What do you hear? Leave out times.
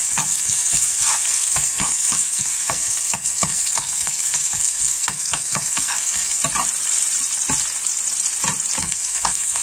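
Chopped red onions sizzling steadily in hot oil in a frying pan, with a cooking utensil scraping and knocking against the pan many times at irregular intervals as they are stirred.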